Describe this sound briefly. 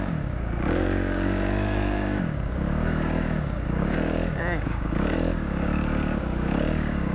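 Dirt bike engine running under way on a rough dirt trail.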